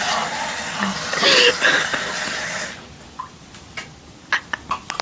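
A person wheezing and gasping with harsh, hissing breaths, with a short strained vocal sound about one and a half seconds in, as cinnamon powder irritates the throat. The breathing dies down after about three seconds, leaving a few small clicks.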